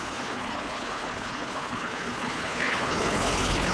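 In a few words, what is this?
vehicle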